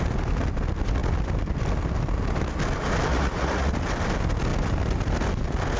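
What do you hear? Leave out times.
Cruiser motorcycle riding steadily at road speed, heard mostly as a steady wind rush on the microphone over the running engine.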